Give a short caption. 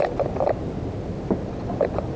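Ratchet wrench clicking unevenly as bolts are worked loose, mixed with metal tools knocking.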